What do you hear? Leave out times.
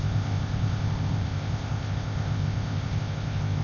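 Steady low machine hum that holds at an even level throughout.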